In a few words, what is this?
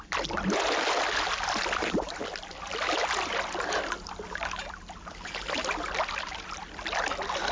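water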